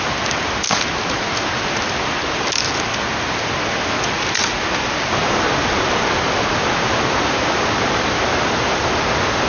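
Steady rushing of river rapids, with three sharp knocks about a half, two and a half and four and a half seconds in.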